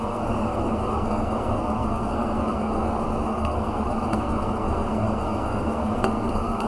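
A steady low mechanical hum with a constant tone, with a couple of faint clicks near the middle and toward the end.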